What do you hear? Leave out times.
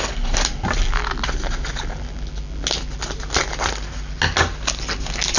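Foil trading-card booster pack crinkling and tearing as it is handled and cut open.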